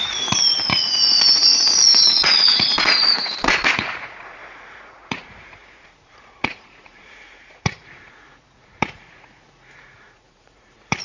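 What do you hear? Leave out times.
Brothers "Reign of Heroes" 60-shot fireworks cake firing in three volleys.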